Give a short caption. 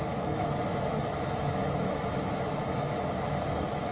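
Newly installed gas furnace running on its first firing: the blower fan gives a steady whir while the burners are lit.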